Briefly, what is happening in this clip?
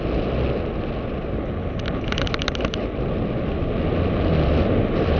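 Wind buffeting a bike-mounted camera's microphone while a mountain bike rides fast down a dirt trail, mixed with tyre and frame rumble.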